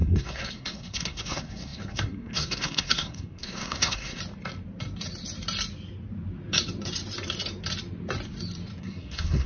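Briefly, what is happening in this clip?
Binchotan charcoal giving a dense, irregular run of sharp clinks and crackles.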